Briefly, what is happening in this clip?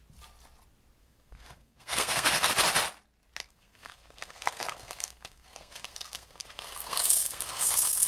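Hands working slime in a glass dish. It starts with scattered sticky pops and clicks.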